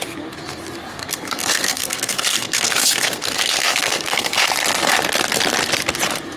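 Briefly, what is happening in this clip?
Foil trading-card pack wrapper being torn open and crinkled by hand.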